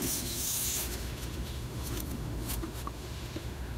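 Soft rustling of dyed paper strips being handled, mostly in the first second, then near silence broken by a couple of faint light ticks.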